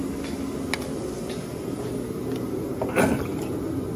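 A steady low hum with a few light clicks, and a louder short knock about three seconds in.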